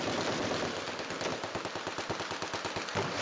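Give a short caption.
Machine gun firing fully automatic in long strings of rapid shots.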